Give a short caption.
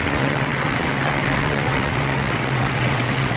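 Fast-flowing floodwater rushing down a flooded lane in a steady, even rush.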